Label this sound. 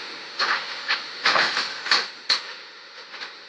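scraping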